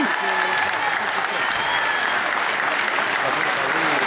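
A large audience applauding: dense, steady clapping from many hands.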